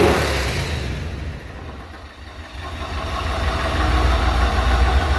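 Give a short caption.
2007 Yamaha Road Star Warrior's 1670 cc air-cooled V-twin running through its stock exhaust, freshly brought back to life after years without running.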